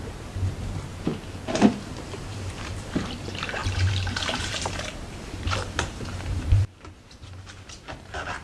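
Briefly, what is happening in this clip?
Rubber-gloved hands wiping and scrubbing painted wooden bannister spindles with a damp cloth and a small brush: many short rubbing and scratching strokes, with water splashing as the cloth is wrung out in a plastic bowl.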